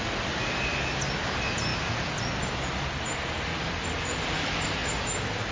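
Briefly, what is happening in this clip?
Steady city street traffic noise with a low rumble, from road vehicles and trams around tram tracks.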